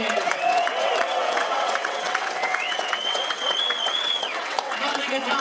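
Audience applauding, with shrill whistles from the crowd: a short one early on and a longer, rising then steady whistle about halfway through.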